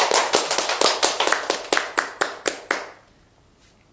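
Two people clapping their hands in a short round of welcome applause: quick, dense claps that thin out to a few separate ones and stop about three seconds in.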